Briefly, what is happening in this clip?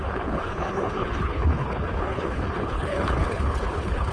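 Steady rolling and wind noise from riding a bicycle down a paved city street, with a few faint clicks and traffic in the background.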